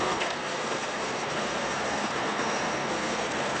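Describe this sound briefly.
Boat engine running steadily, a constant rumble with hiss over it, and a couple of faint ticks.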